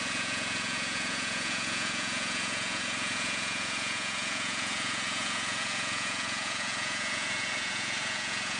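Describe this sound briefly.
Small lawn-tractor engine running steadily at an even pitch.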